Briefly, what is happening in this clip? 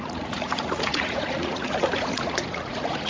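Water splashing and trickling around a sea kayak as the paddles stroke, with many small sharp splashes and drips.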